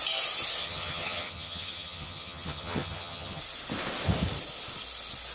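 Chopped tomatoes and onions sizzling in hot oil in an aluminium pressure cooker: a steady hiss that turns quieter about one and a half seconds in. A couple of soft knocks come later.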